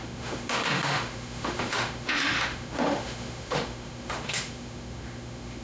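Marker pen rubbing and scratching on an acrylic tube in a run of short strokes, stopping about four and a half seconds in.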